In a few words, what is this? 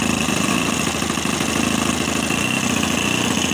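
model airplane engine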